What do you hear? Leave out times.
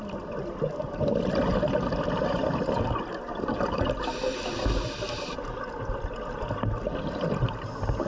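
A scuba diver breathing through a regulator underwater, here on Nitrox.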